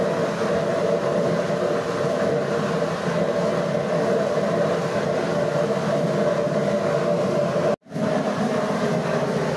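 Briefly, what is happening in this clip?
Kerosene-fired melting furnace burner running steadily at full flame while it heats a crucible of metal.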